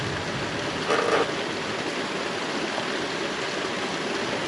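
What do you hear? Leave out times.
Steady rain falling, an even hiss.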